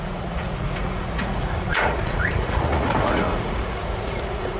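Steady low outdoor rumble with a faint hum. A single sharp knock comes about one and a half seconds in, followed by a few faint chirps.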